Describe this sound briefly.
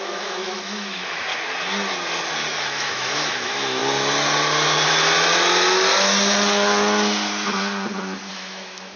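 Peugeot 106 hatchback race car's four-cylinder engine revving hard through a cone slalom, its pitch climbing and dropping again and again as it accelerates and lifts.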